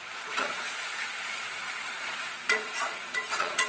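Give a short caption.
Spice masala paste frying and sizzling in oil in a metal kadhai, stirred and scraped with a wooden spatula in many short scrapes and taps.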